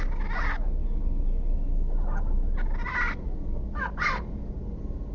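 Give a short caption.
A flock of Amazon parrots calling from a treetop with short squawking calls.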